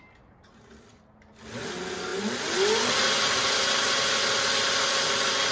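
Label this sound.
electric motor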